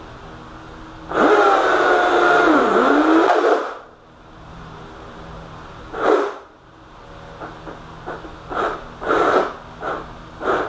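Brushless motor in an RC hydroplane spinning its flex shaft, run dry without oil. One whirring run of about two and a half seconds with a whine that dips and rises in pitch, then a string of short throttle blips.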